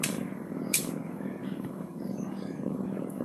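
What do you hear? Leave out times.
Mother cat in labour purring faintly and steadily.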